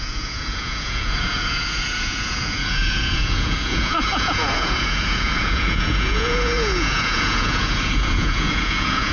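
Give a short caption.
Zipline trolley pulleys running along the steel cable with a steady whir, mixed with heavy wind rush on the camera microphone during the ride.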